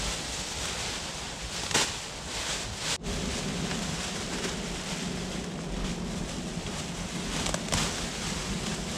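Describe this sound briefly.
Mylar space blankets crinkling and rustling loudly as they are pulled down and bunched up by hand, in irregular crackly surges.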